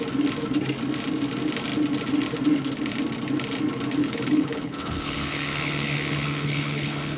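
RepRap Mendel 3D printer's stepper motors whining and buzzing as the extruder head shuttles rapidly in a test print at a 100 mm/s feed-rate setting. About five seconds in the pulsing gives way to steadier, held tones with a hiss over them as the head makes a longer move.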